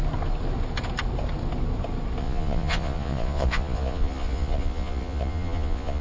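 Car driving slowly, heard from inside the cabin: a steady low rumble of engine and tyres, with a few light clicks or rattles.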